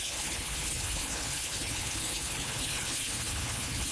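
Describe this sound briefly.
Gravity-feed paint spray gun hissing steadily as compressed air atomises paint onto a car door panel, with a low hum underneath.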